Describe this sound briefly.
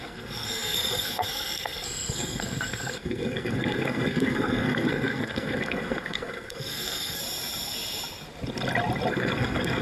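Scuba regulator breathing underwater.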